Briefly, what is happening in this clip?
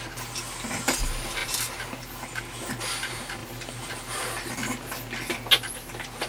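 French bulldog puppies playing close to the microphone: irregular scuffling and rustling on a blanket, with short scratchy bursts and clicks as they mouth and tussle with each other.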